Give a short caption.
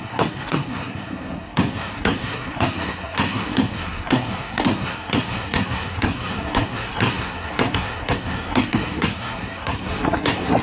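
Daytime aerial fireworks.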